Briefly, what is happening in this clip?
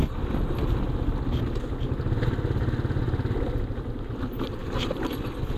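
Motorcycle riding along with its engine hum and road noise.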